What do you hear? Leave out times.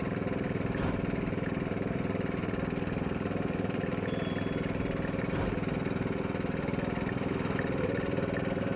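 Small petrol engine running steadily at an even speed, with no change in pitch.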